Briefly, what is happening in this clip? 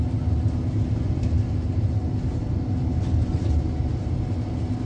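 Scania K230UB city bus's diesel engine running under way, a steady low drone whose pitch rises and falls in steps as the bus speeds up and slows, with a few short rattles.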